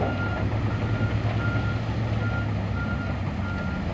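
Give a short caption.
Heavy diesel engines of a dump truck and a SHANTUI bulldozer running at a steady rumble.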